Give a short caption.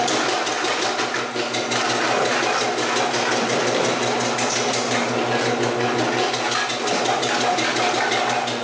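Electric commercial vegetable cutter running with a steady motor hum, while carrots pushed down its side chute are sliced by an 8 mm slicing disc with a rapid, continuous clatter. The texture of the cutting changes a few times as new pieces are fed in.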